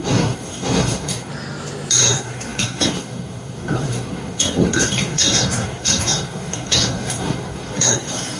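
A metal spoon clinking and scraping against a steel plate and serving bowl as gravy is spooned onto rice. There are a string of short ringing clinks, the loudest about one and a half seconds in.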